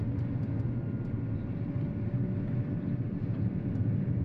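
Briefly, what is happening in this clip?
Claas Lexion 8700 combine harvester heard from inside its cab while cutting and threshing wheat. Its engine and threshing machinery make a steady low rumble.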